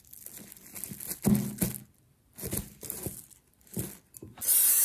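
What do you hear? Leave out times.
Rustling, hissing handling noise in long stretches, broken by a few sharp knocks.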